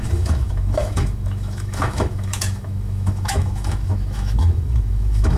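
Irregular metallic clicks and rattles as an old oscilloscope's vertical amplifier circuit board is wiggled and tugged against its metal chassis, still held in place and not yet coming free.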